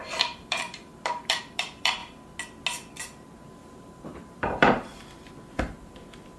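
A metal utensil scraping and tapping chopped boiled egg off a wooden cutting board into a mixing bowl, a quick run of clicks and scrapes. About four and a half and five and a half seconds in come two dull knocks, the first the loudest, as the wooden board is set down on the counter.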